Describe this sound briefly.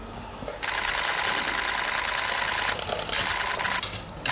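Camera shutters firing in rapid bursts.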